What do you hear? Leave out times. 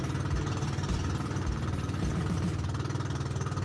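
Motorized outrigger boat's engine running steadily under way, a fast, even chugging.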